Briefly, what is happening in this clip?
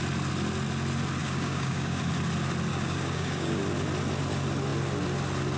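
Small Kubota tractor's diesel engine running steadily under load as it pulls a levelling board through a flooded rice paddy on steel cage wheels.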